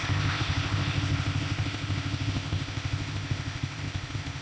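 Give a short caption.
Ducati Panigale 899's Superquadro V-twin engine idling steadily.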